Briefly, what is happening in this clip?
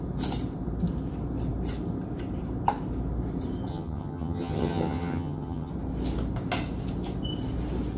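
Ramen noodles being slurped and eaten with wooden chopsticks from porcelain bowls.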